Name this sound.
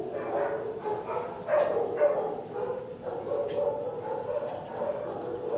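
dog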